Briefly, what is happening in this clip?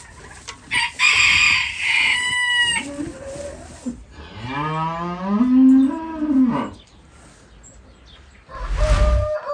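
Hand-milking a cow into an enamel bucket.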